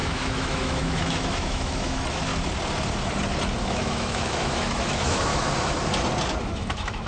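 Open four-wheel-drive vehicle being driven along a bush track: a steady engine note with road and rattle noise, easing off near the end.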